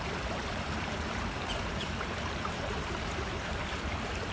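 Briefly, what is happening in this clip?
Small river flowing over rocks in a shallow riffle: a steady, even rush of running water.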